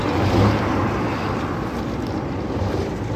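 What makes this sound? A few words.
bus engine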